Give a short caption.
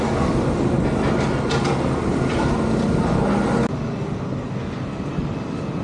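Demolition excavator's engine running, with a few short crunching noises mixed into a dense rumble.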